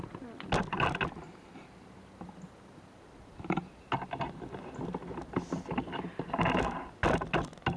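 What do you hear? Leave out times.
Irregular knocks, clicks and rattles of metal rain-gutter brackets being handled and fitted onto a gutter.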